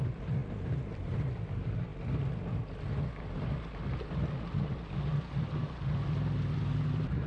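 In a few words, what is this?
jet ski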